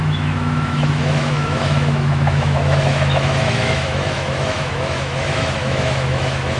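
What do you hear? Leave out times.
A motor engine running steadily, its pitch shifting a little now and then.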